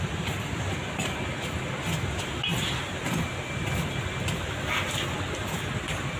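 A thin metal rod raking and poking through charcoal embers, giving about five sharp clicks as it knocks against the coals, the loudest about two and a half seconds in.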